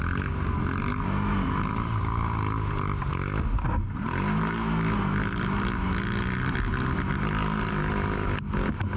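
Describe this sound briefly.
Quad bike (ATV) engine under way on a rough trail, heard from the handlebars, its pitch rising and falling again and again as the throttle is opened and eased, over a constant rumble of wind and ride noise. A thin steady whine runs under it.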